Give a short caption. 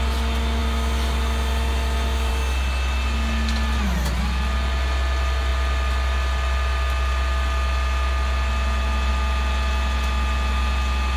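Leach Alpha rear-load garbage truck running at raised engine speed with steady whining tones.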